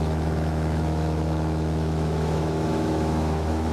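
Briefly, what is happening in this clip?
Single-engine light aircraft's engine and propeller running steadily at take-off power, heard from inside the cockpit, as the plane lifts off from a frozen lake and climbs.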